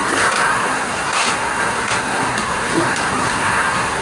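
A few short plastic clicks and scuffs as a drip-line nipple is pushed and worked into the punched hole in blue stripe drip pipe.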